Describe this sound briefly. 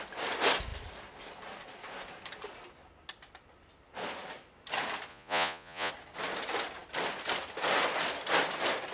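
Crushed aluminium drink cans covering full-body costumes clattering and clinking against each other as the wearers move.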